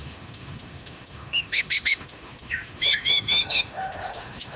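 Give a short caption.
Male Van Hasselt's sunbird (kolibri ninja) singing: rapid bursts of high, thin chirps and trills, broken by short pauses between phrases.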